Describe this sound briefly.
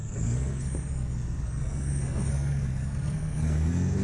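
Nissan Navara's turbo-diesel engine labouring under load as the ute crawls up a rocky, rutted climb, its revs rising and falling.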